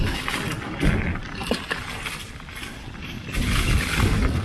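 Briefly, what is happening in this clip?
Mountain bike riding fast down a dirt trail, heard from a bike-mounted action camera: tyres rolling over dirt and leaves with a steady rumble, and irregular knocks and rattles from the bike over bumps.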